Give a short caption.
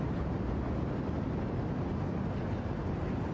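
Steady, loud city traffic noise.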